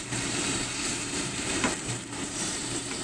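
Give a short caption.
Sliced shallots and garlic sizzling in hot oil in a nonstick frying pan, with a spatula stirring and scraping them across the pan now and then. This is the aromatics being sautéed until fragrant.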